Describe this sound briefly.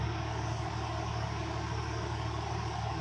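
Mobile flash butt welding plant's power unit running steadily, an even engine-like drone.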